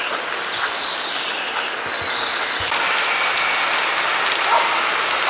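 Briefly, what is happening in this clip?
Outdoor ambience: birds chirping over a steady hiss of background noise.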